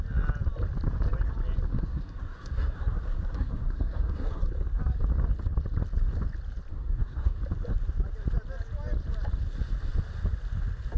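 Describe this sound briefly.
Strong wind buffeting the microphone in a loud, steady rumble, with choppy waves slapping against a kayak's hull.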